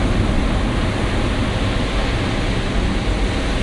sound of the atlantic ocean, solitude bay at cabo de finisterre, which was assumed to be the most western place of the world. wikipedia knows:
In the area there are many pre-Christian beliefs and sacred locations. There was an Altar Soli on Cape Finisterre, where the Celts engaged in sun worship and assorted rituals.
Greco-Roman historians called the local residents of Cape Finisterre the Nerios. Monte Facho was the place were the Celtic Nerios from Duio carried out their offerings and rites in honor of the sun. Monte Facho is the site of current archaeological investigations and there is evidence of habitation on Monte Facho circa 1000 BCE. There is a Roman Road to the top of Monte Facho and the remnants of ancient structures on the mountain.
recording made end october 2002, few days before the oil tanker prestige crashed 10 miles offshore from this point, causing a huge ecologic disaster in the whole nothern spain.
Fisterra, Spanien, 20 October